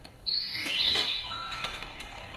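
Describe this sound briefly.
LEGO bricks clicking and rattling as loose pieces are picked through and handled on a tabletop.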